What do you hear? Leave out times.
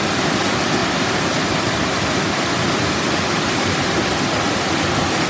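Mountain river rushing over rocks and small rapids, a steady, unbroken rush of water.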